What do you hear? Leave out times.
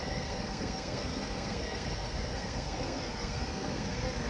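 UV curing machine on a wood-coating line running steadily, its top-mounted fan motors and roller conveyor making a continuous mechanical noise with a steady hum.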